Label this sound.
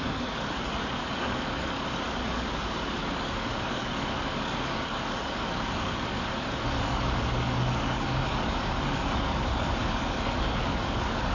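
truck engine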